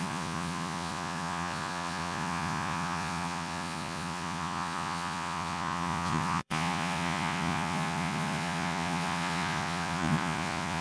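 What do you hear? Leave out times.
Steady outdoor background noise.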